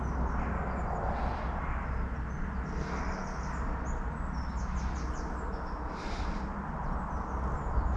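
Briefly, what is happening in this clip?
Outdoor riverbank ambience.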